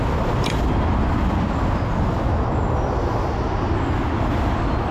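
Steady low rumble of road traffic and wind, with one sharp click about half a second in.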